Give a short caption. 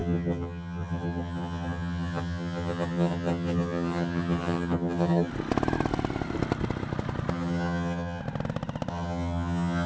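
Trials motorcycle engines running close by, revving up and falling back again and again as the bikes work over rough ground.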